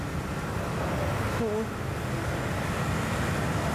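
Steady, loud background noise of low hum and hiss, broken by a brief spoken sound a little before two seconds in.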